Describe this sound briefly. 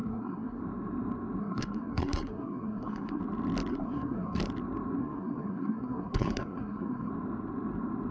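Wind buffeting the microphone and road rumble while riding a bicycle, with scattered sharp clicks and rattles.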